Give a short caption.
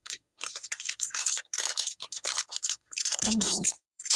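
Clear plastic bags of small craft embellishments crinkling as they are handled and rummaged through, in irregular bursts with short pauses.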